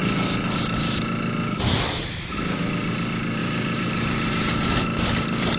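Airbrush spraying pearlized white paint through scale netting onto a hand-carved lure: a steady hiss of air over a low hum. The spray grows louder and brighter about one and a half seconds in, then tails off near the end.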